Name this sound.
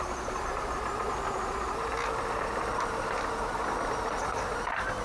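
RC car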